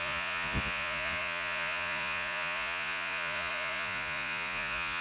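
Flextailgear Tiny Pump X, a small battery-powered electric air pump, running steadily as it inflates a Thermarest NeoAir XTherm sleeping mat: an even rush of air with a high motor whine and a faint, slightly wavering hum.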